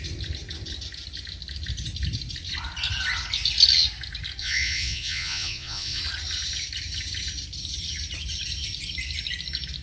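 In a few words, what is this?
swiftlet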